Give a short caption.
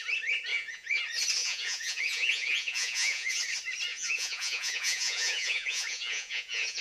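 A bird-lure call player, the 'mesin ATM' used for trapping birds, plays a dense, unbroken stream of small-bird chirps and chatter to draw birds down.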